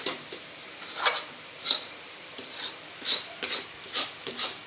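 Flat metal spatula scraping and stirring a thick cashew-and-milk barfi mixture around a steel kadhai in repeated strokes, about one or two a second. The mixture is being cooked down until it gathers into a ball.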